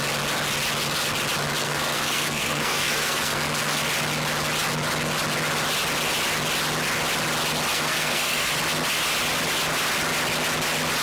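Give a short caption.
Modified Hawker Sea Fury racer's Pratt & Whitney R-4360 radial engine running steadily at high power on a ground run-up, the propeller and open exhaust stacks making a loud, even drone.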